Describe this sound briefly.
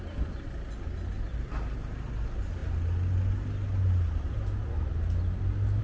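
A motor vehicle's engine idling, a low steady rumble that grows gradually louder.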